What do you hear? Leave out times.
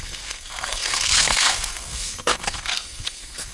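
A fresh hole in river ice being chopped and cleared: irregular sharp knocks and scrapes of an ice chisel and a shovel against ice, with the slosh of wet ice chips and water being scooped out.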